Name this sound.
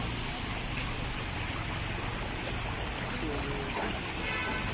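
vehicle horn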